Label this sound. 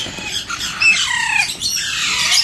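parakeet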